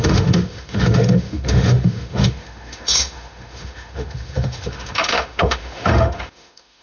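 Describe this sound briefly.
Tongue-and-groove pliers gripping and working the old brass pop-up drain body.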